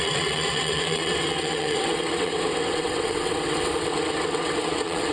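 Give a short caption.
Quadcopter's electric motors and propellers running steadily in flight: a dense whine of several tones at once, whose pitches wobble at times as the motors adjust.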